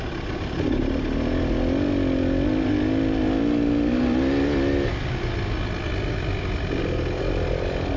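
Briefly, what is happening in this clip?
Off-road dirt bike engine heard close from a handlebar mount, revving up and dropping back again and again as the rider works the throttle and gears, with short breaks where the throttle is shut.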